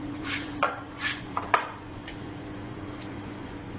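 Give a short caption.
Food prep at a plastic cutting board.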